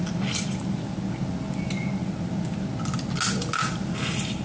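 Snow crab leg shell cracking as it is broken open by hand: two sharp cracks close together a little past three seconds in, with a few fainter clicks around them against near silence.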